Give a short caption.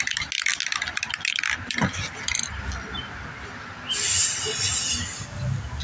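Aerosol can of gold metallic spray paint spraying in hissing spurts.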